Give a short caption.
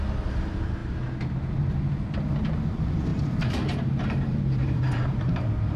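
Komatsu PC220LC excavator's diesel engine running, its note shifting as the hydraulics work, with several sharp clanks of the bucket against broken concrete.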